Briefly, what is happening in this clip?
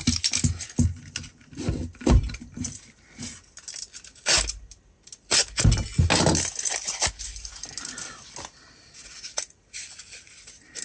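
Card stiffener and cover material of a Filofax being torn and ripped by hand away from its riveted metal ring mechanism. The tearing comes in several bouts, with sharp clicks and knocks in between.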